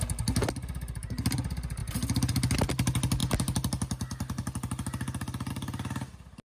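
Royal Enfield Bullet's single-cylinder engine with a short bottle silencer, revved sharply a few times at first, then running with an even beat of exhaust pulses as the motorcycle rides away. It fades and then cuts off suddenly about a second before the end.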